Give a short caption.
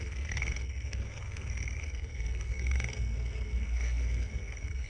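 Snowmobile engine running as the sled is ridden, the throttle rising and easing off.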